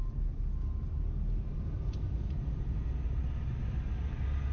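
Truck driving, heard from inside the cab: a steady low rumble of engine and road noise.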